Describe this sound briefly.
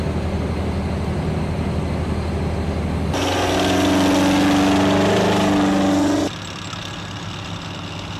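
Tracked armoured vehicle on the move: a steady engine hum.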